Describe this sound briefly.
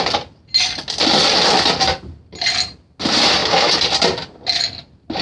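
Ice cubes clattering as they are scooped and dropped into a Boston shaker's metal tin and mixing glass, to chill both parts.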